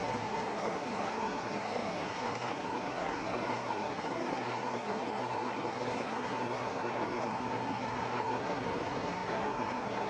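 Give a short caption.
Snack-food extrusion processing line machinery running: a steady mechanical din with a constant hum.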